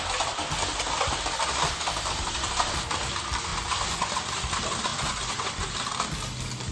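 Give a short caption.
Hydraulic press crushing a stack of plastic pieces: continuous crackling and snapping as the plastic breaks and shards fly off, over the steady drone of the press's hydraulic pump.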